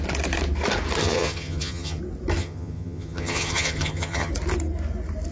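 Cardboard box lid and flaps being opened and handled: short bursts of scraping and rustling, the loudest about a second in and again near four seconds, over a steady low hum.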